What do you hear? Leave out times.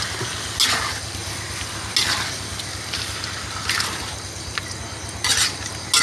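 Chopped squirrel meat frying in spice paste in a metal wok with a steady sizzle.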